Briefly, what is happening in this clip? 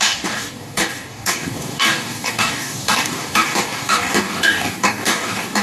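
Flat steel spatulas chopping and clacking against a large steel griddle (tawa) as minced mutton organ meats fry in butter and oil.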